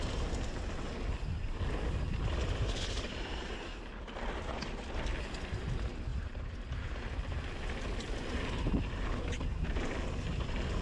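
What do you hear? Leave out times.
Mountain bike riding fast down a dirt downhill trail: wind buffeting the microphone, tyres rolling over dirt, and the bike rattling and knocking over bumps.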